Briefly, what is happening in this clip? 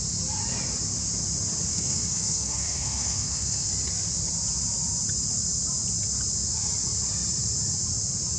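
Insects buzzing in a steady high-pitched drone.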